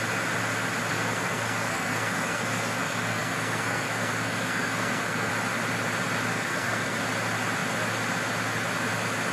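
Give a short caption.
Fire truck's diesel engine running steadily, an even drone that does not change.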